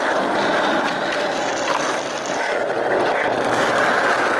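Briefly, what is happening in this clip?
Skateboard wheels rolling over concrete and pavement.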